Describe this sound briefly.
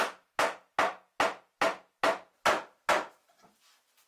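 A hammer driving nails into wooden floorboards.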